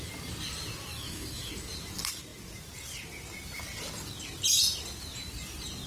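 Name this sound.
birds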